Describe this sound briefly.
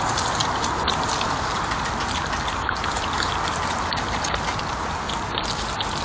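A group of European badgers feeding in grass: many small crackling clicks of chewing and rooting over a steady hiss, with a few sharper clicks.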